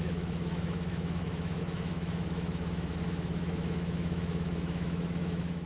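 A fishing cutter's engine running at a steady speed: a low, even hum with a hiss of wind and water over it.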